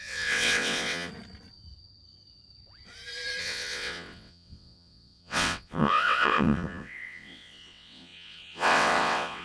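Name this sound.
horse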